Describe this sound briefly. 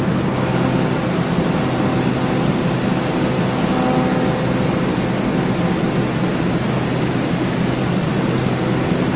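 A steady engine drone with a low hum and several held tones over it.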